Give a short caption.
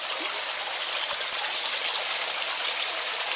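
Small creek waterfall.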